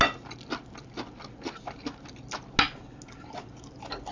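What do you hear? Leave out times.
Close-miked eating: wet chewing and mouth clicks, with a wooden spoon and chopsticks tapping and scraping a ceramic plate, making many sharp irregular clicks.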